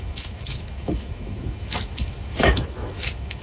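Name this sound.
clicks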